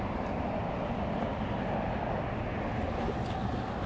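Steady wind noise buffeting the microphone, a dense low rumble with no let-up.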